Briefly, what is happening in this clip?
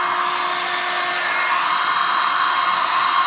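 Electric heat gun blowing steadily, a continuous rush of air with a faint motor whine, as it heats and pushes wet paint and resin across a glass panel.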